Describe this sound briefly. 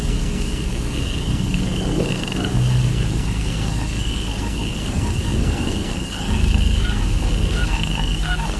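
Nature ambience.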